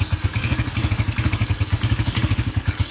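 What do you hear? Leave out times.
Honda CG125's air-cooled single-cylinder four-stroke engine cold-started through its stock exhaust.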